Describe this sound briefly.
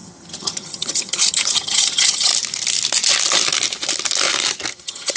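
Foil trading-card pack wrapper being torn open and crinkled by hand.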